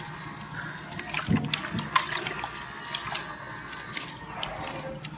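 Hand spray bottle of liquid cleaner being squeezed, several short spritzes of mist at uneven intervals.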